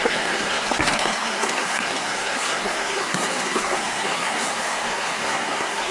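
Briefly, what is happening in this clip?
Shallow rocky creek babbling steadily over stones.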